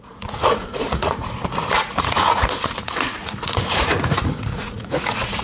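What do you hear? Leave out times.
Cardboard retail box being handled and opened: its white inner tray slides out of the printed sleeve with a steady run of crinkling, rustling and small clicking of paperboard and plastic.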